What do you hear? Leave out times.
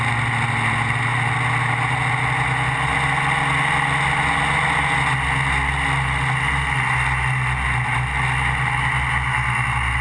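Motors and propellers of a MikroKopter Quad XL quadcopter, heard from the GoPro on board, running with a steady loud drone.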